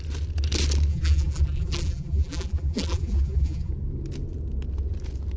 Railway line, Staten Island
footsteps, power line crackle, water